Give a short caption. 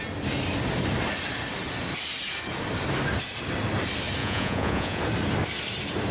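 Freight cars of a passing train rolling by close at hand: steel wheels rumble steadily on the rails, with repeated clacks as the wheels cross rail joints.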